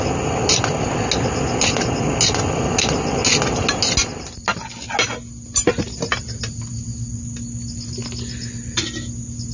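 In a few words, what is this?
camp stove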